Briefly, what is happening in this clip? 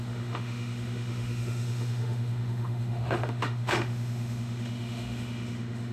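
A steady low hum throughout, with a few sharp clicks and knocks from a stainless steel electric kettle being handled.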